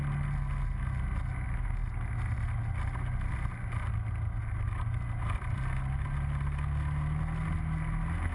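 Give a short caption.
Engine of an ATV fitted with snow tracks, running steadily under load through deep snow.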